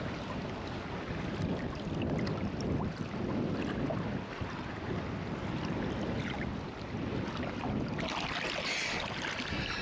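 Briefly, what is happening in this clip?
Water sloshing and lapping against the catamaran's hull, with light wind on the microphone.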